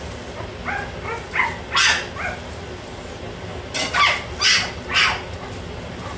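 Hungry puppies crying: short whining yips, scattered at first and then several in quick succession about four seconds in.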